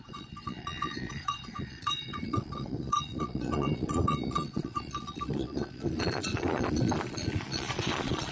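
Livestock bells clanking in a quick, uneven string as cattle walk up through mountain pasture, over low rustling and shuffling on the grass. From about two-thirds in, a broad hiss joins as the cows crowd right up to the microphone.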